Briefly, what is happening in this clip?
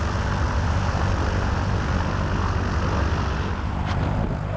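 Single-engine propeller plane's engine running steadily close by, a constant hum with a hiss over it.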